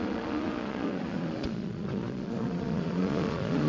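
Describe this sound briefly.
Several speedway racing cars' engines revving together, their pitches rising and falling as they accelerate and lift off.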